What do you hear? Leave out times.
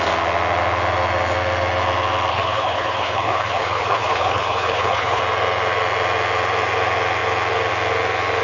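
Small 3.7 V battery-powered electric motors driving the plastic propellers of a homemade toy plane.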